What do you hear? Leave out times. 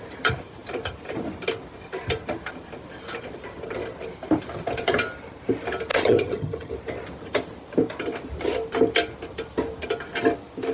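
Irregular clicks and light metallic taps of a chrome desk fan being handled, its grille and base knocking as it is worked on.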